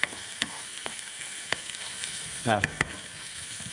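Steady sizzling of lamb cutlets searing in one frying pan and diced smoked bacon with onion and garlic frying in another, with a spoon stirring the bacon and clicking against the pan a few times.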